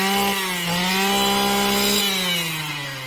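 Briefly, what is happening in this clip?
Stihl petrol brushcutter cutting tall grass.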